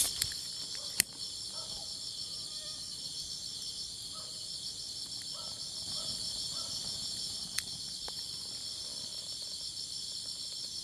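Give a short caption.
Firewood being chopped and split.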